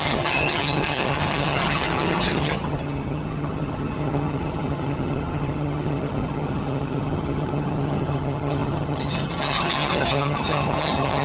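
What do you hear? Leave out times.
Excavator's diesel engine running steadily under load, while the steel bucket scrapes and clanks over rocks and gravel. The clanking comes in spells.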